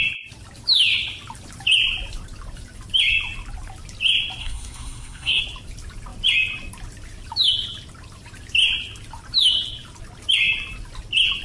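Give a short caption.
Brazilian tanager (tiê-sangue) calling.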